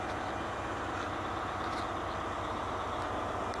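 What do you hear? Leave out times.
British Rail Class 60 diesel locomotive 60074 with its engine running steadily, with a few short clicks over it.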